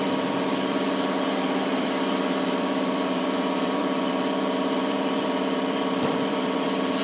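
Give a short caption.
CNC router with an automatic tool changer running, a steady hum of several even tones while its spindle head travels toward the tool rack.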